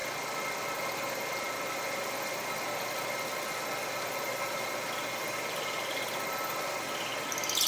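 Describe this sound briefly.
Tree 2UVR milling machine spindle running steadily while a half-inch end mill cuts into a metal workpiece.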